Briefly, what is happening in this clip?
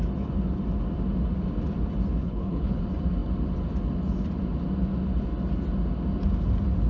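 Cabin noise of an Airbus A319 taxiing, heard from inside over the wing: its CFM56 engines at taxi power give a steady low rumble with faint steady tones above it.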